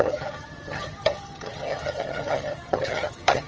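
Plastic spatula scraping and knocking around a nonstick frying pan as chopped garlic sizzles in oil, with sharp knocks a few times through the stirring.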